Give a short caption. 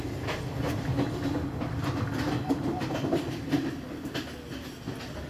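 Passenger train running on the line, heard from inside: a steady rumble of wheels on rail with irregular clacks and knocks.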